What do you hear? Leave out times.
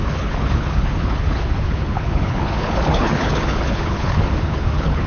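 Steady wind rumbling on the microphone, with sea wash against the rocks of a breakwater.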